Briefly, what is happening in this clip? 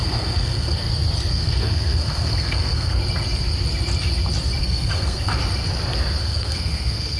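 Forest insects droning steadily at one high pitch, a continuous background chorus.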